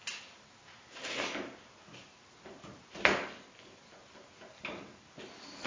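A few clicks and knocks as parts of an Edge Pro Apex knife sharpener are handled and set up on a wooden tabletop. The sharpest knock comes about three seconds in.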